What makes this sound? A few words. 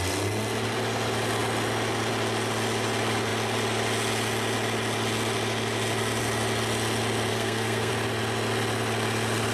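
diesel engine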